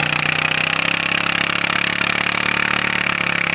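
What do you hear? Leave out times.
Honda Rubicon 520 ATV's single-cylinder engine pulling through deep snow on Camso X4S rubber tracks, its pitch rising and falling with the throttle.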